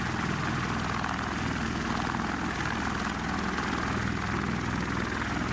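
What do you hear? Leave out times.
Bell Boeing MV-22 Osprey tiltrotor running on the ground, its twin turboshaft engines turning both proprotors in the upright helicopter position: a steady rotor and turbine noise that holds level throughout.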